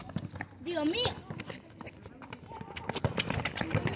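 Quick scuffing footsteps of young football players running as play gets under way, with a brief distant shout about a second in.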